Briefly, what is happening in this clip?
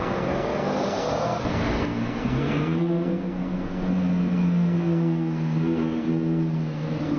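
Mercedes-Benz SLR McLaren Roadster's supercharged V8 with a deep, low exhaust rumble as it crawls through traffic.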